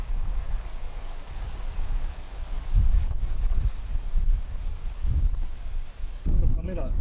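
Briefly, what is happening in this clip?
Strong gusty wind buffeting the microphone, a low rumble that comes and goes in gusts.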